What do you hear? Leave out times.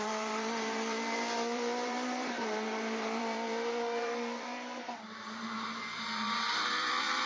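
Škoda Felicia Kit Car's engine at full racing revs, climbing in pitch through each gear and dropping back at each upshift, over and over.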